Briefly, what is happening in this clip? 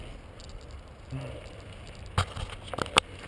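Bicycle tyres rolling over a gravel-covered dirt pump track, a steady rough hiss.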